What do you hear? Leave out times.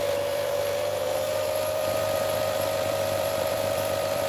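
Corded Black & Decker drill spinning an unloaded wind turbine generator's shaft through its chuck.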